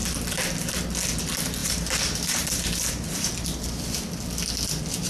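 Dry, papery garlic skins crinkling and crackling as cloves are broken off a head of garlic by hand, in an irregular run of short crackles and snaps.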